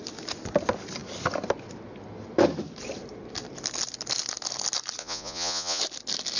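Hands opening a cardboard trading-card box, with clicks and one sharp knock about two and a half seconds in, then a foil trading-card pack crinkling and tearing open.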